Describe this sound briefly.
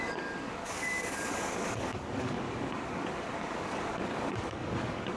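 Fireworks going off in a quick run of bangs and crackles.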